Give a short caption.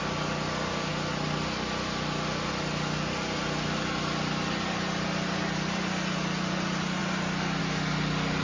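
Small open-frame portable generator engine running steadily on biogas, under a light electrical load.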